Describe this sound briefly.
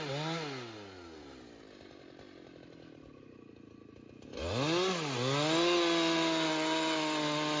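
Husqvarna 395XP two-stroke chainsaw cutting wood at high revs, its pitch dipping and recovering several times.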